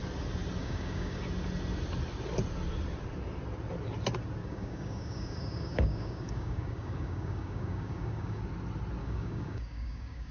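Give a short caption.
Plastic clicks and knocks from handling a Toyota Aqua's sun visor and rear-view mirror, three sharp ones.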